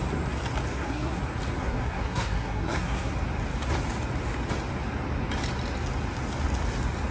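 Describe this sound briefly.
Diesel engine of a rear-loading garbage truck running steadily, with scattered thuds and rustles of plastic trash bags thrown into the hopper.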